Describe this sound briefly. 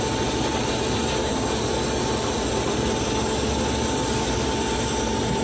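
A tractor engine running steadily, with a steady hiss over it.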